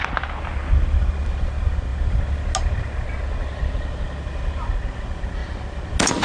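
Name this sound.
rifle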